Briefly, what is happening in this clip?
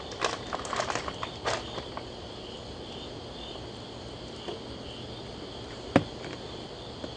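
A raccoon moving and eating on a plastic tote lid.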